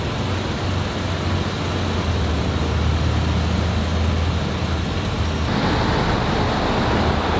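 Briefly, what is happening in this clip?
Steady low hum of motor vehicle engines idling with traffic noise around them.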